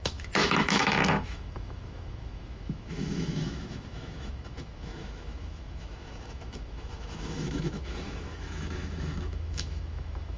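A brief loud clatter of small hard objects about half a second in, then a felt-tip marker scratching on paper in short strokes as it traces around a hand, with a single click near the end.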